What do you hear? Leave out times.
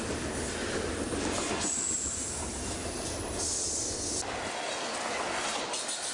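Double-stack container freight train passing close by: steel wheels clacking over the rails, with high-pitched wheel squeal at a few points.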